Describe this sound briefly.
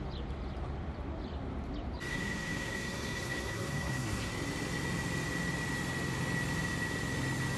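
A pickup truck's engine running.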